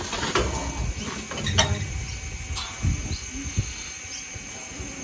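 Flies buzzing faintly around a cow, over low rumbling handling noise with a couple of light knocks.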